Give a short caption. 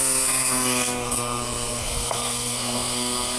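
A radio-controlled Extra model plane's DLE 20 single-cylinder two-stroke petrol engine running in flight, its pitch rising and falling repeatedly as it manoeuvres and passes, with several louder surges.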